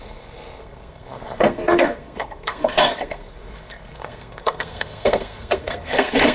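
A string of separate knocks and clunks from the parts of a taken-apart power wheelchair being handled and set down, the sharpest about two and a half seconds in and another loud one near the end.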